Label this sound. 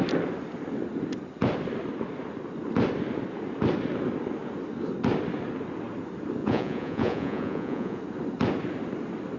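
fireworks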